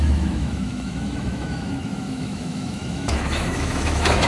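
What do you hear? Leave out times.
Natural-gas automated side-loader garbage truck running as it works along the curb.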